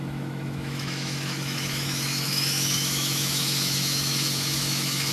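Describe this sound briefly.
Zhonglian Sky Star mini ceiling fan motor humming while it drives a Lego gearbox and model fan, which whir.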